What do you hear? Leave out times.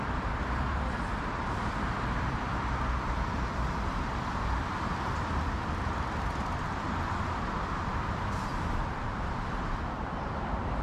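Steady rumble and hiss of moving vehicles, continuous and even, with no single event standing out.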